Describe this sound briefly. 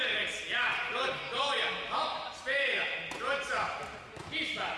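Volleyballs being hit and bouncing on a sports-hall floor, amid voices that carry on throughout, with the reverberation of a large indoor hall.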